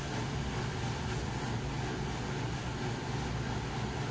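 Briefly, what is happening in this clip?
Steady low background hum of room noise, even throughout with no distinct events.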